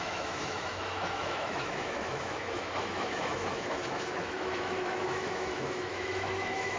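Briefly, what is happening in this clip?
Seibu Railway electric commuter train running past close by on a curve, its wheels clattering on the rails, with steady squealing tones from the wheels on the curve.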